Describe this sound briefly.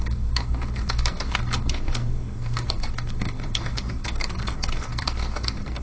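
Typing on a computer keyboard: a quick, irregular run of key clicks, with a steady low hum underneath.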